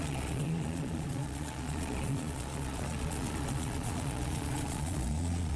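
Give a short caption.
Engine of a 1964 Chevrolet Impala hardtop running steadily at low revs as the car rolls slowly past.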